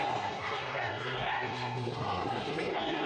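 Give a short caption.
A dog barking as it begs for food on its hind legs, amid children's chatter.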